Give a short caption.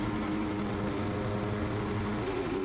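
Walk-behind lawn mower converted into a compost shredder, its small single-cylinder engine running steadily under load while shredding wet compost fed into the blade. The sound breaks off abruptly several times and resumes.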